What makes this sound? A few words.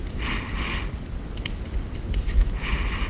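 utility knife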